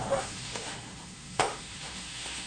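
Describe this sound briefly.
Metal spatula stirring and scraping in a steel kadhai, sharp clinks of metal on metal over a steady sizzle of food frying in masala.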